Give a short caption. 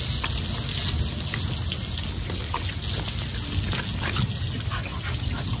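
American pit bull terrier gripping and tugging a rope spring pole hanging from a tree, making dog sounds as it works the rope. Scattered light clicks and scrapes run through it.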